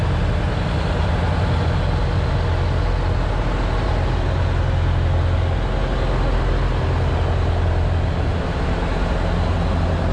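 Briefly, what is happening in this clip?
Fishing boat's engine running steadily under way, a loud low drone with the rush of water and wind over it.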